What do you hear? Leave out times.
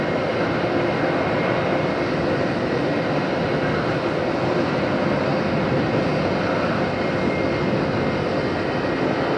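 Boeing 777-200LR's twin GE90 turbofan engines running as the jetliner rolls out along the runway just after touchdown.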